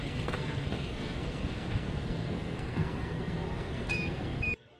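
Steady rushing rumble of wind on the microphone of a handheld camera carried outdoors, which cuts off sharply near the end to a much quieter background.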